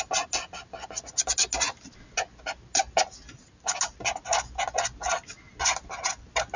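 Red felt-tip marker writing on paper: a string of short, quick scratchy strokes and taps as a circle, an arrow and two words are drawn, with a couple of brief pauses.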